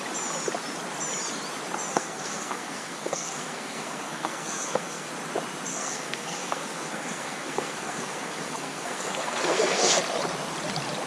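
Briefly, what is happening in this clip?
Creek water rushing steadily over a shallow riffle.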